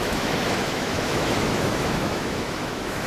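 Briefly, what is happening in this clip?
Steady wash of ocean waves and surf.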